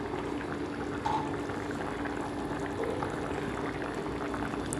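Pot of fish braising with shallots and pork belly, bubbling at a steady simmer after about half an hour's boiling, with a steady low hum under it.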